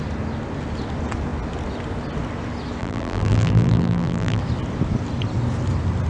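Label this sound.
wind noise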